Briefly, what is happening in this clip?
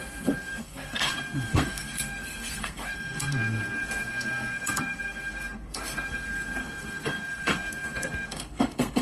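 Screwdriver work on the metal frame of a Zebra ZT400-series label printer: scattered clicks, scrapes and metallic knocks as screws are turned and a steel bar is worked loose.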